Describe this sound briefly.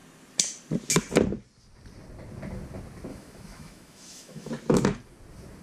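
Clatter of hand tools being handled and set down on a work table.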